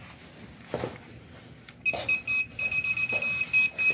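Non-contact voltage tester pen beeping: a high-pitched tone pulsing rapidly and unevenly, starting about two seconds in and stopping just before the end, the signal that it senses a live wire. A few soft knocks of handling come before and during the beeping.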